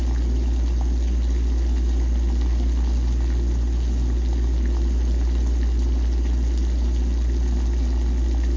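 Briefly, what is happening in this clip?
Water at a rolling boil in a pot on a gas stove: steady bubbling over a continuous low rumble.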